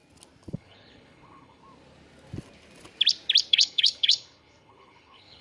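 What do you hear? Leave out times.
Caged bar-winged prinia (ciblek) singing in its 'ngebern' style.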